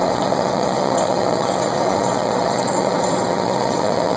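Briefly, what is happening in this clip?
Steady electric hum with an even rush of moving water, as from an aquarium's filter pump running.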